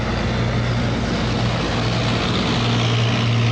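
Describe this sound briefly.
Large diesel engine of a steel cargo barge running steadily at cruising speed as it passes close by, a deep even hum.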